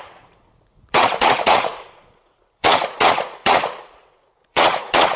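Staccato C2 pistol firing about a dozen shots in quick strings of two to four, with a brief metallic ring from a steel target hit just after the first shot.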